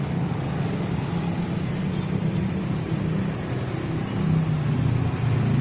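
Road traffic crossing close by: the engines of a small truck and many motorbikes run steadily as they pass, with one engine shifting in pitch about two-thirds of the way in.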